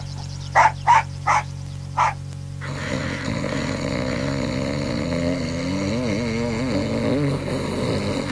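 A dog whimpering and yelping in about five short bursts. About three seconds in, a new steady background sets in with a slowly wavering tone.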